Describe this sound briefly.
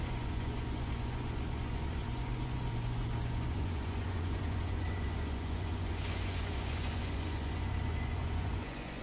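Diesel engines of construction machinery, a tractor at a concrete pan mixer and a tracked excavator, running steadily with a deep hum.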